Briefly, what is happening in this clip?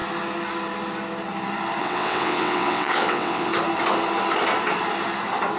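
Komatsu PC160 hydraulic excavator's diesel engine running under load with a steady hydraulic whine that shifts slightly in pitch as the boom and bucket move.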